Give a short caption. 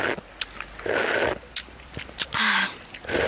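Soup being slurped from a shell spoon.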